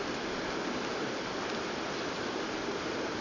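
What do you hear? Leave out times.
Mountain-valley stream rapids rushing steadily.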